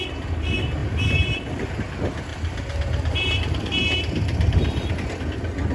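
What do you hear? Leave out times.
Motorcycle riding through town traffic with a steady low rumble of engine and wind, while a vehicle horn gives short toots.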